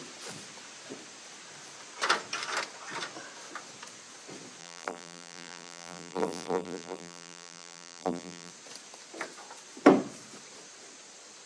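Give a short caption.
Irregular wooden knocks and clunks from work on cherry board-and-batten siding, singly or in short clusters with pauses between.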